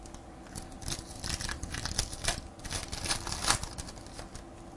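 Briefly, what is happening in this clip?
Foil wrapper of a trading card pack being torn open by hand.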